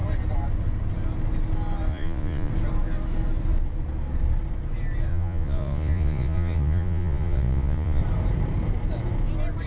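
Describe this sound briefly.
Steady low rumble of a bus's engine and tyres heard from inside the cabin.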